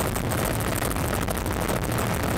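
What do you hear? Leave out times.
Helicopter cabin noise in flight: the engine and rotor running steadily, loud and rushing.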